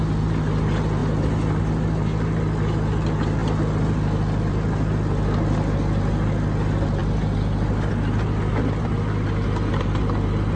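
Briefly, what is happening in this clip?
Heavy earthmoving machine's engine running at a steady speed, a constant low drone with no change in pitch or load.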